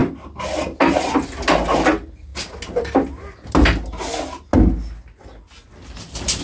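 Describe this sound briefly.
Wood being worked by hand: a quick series of wooden knocks and taps.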